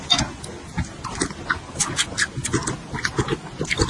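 A person chewing and slurping spoonfuls of spicy chili-oil soup close to the microphone, with irregular small wet clicks and mouth smacks.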